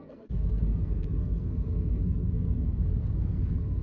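Steady low rumble of engine and road noise inside a moving car's cabin, starting abruptly about half a second in.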